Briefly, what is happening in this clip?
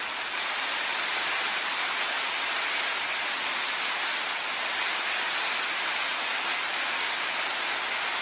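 Steady heavy rain: a loud, dense, even hiss, bright rather than deep, with no single drops standing out.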